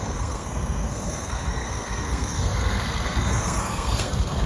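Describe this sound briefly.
Wind rumbling on the microphone, with a 1:12 scale 4WD electric RC buggy driving over paving stones.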